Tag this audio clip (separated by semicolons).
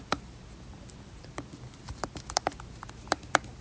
buttons; remote; roku; tv